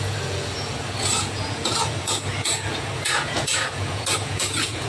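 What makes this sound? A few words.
ladle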